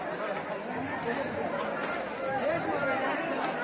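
Crowd of people all talking and calling out at once, a babble of overlapping voices.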